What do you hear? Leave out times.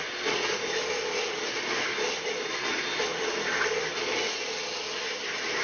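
Electric hand mixer running steadily, its beaters whisking runny pancake batter in a stainless steel bowl.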